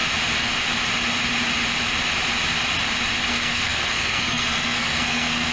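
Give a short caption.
Cessna O-2A's push-pull twin piston engines droning steadily in level flight, heard through heavy wind rush on the wing-mounted camera: a steady low hum under a loud, even hiss.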